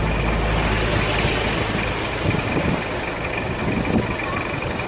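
Car engine idling with a steady low rumble, under a thin steady high whine, with a few light knocks about three and four seconds in.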